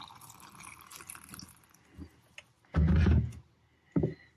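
Water pouring from a kettle into a glass jar of marigold flower heads, trailing off over the first two seconds. A loud knock follows about three seconds in and a softer knock near the end.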